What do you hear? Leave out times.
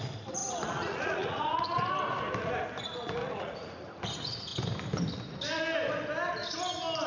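Basketball game in an echoing gym: a ball bouncing on the hardwood court and players calling and shouting.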